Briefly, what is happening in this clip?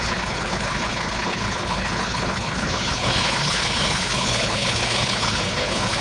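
An engine running steadily at a constant speed, with an unchanging hum throughout.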